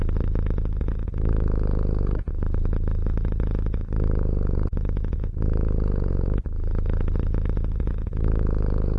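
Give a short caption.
A domestic cat purring loudly and close up.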